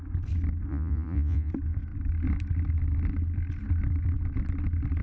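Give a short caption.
Mountain bike ridden fast down a rough trail: continuous low rumbling wind buffeting on the action camera's microphone, with frequent rattles and clatters from the bike over bumps and wooden slats.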